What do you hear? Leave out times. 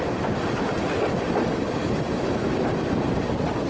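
Heritage diesel multiple unit running along the line, heard from a carriage window: a steady rumble of its wheels on the rails and its engine.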